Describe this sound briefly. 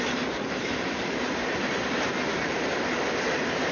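Freight trains rolling past close by: a steady rumble of steel wheels on rail with clickety-clack over the joints.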